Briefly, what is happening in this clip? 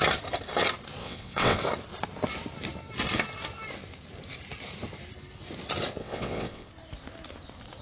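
A steel shovel digging into stony soil.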